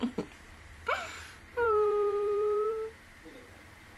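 A woman's laughter trails off. A short rising squeak follows, then one long, steady, high wordless whine of about a second, voiced as an emotional reaction with her face in her hands.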